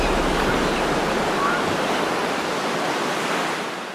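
A steady rushing wash of noise like surf, with a low rumble dying away in the first couple of seconds, the whole fading out near the end.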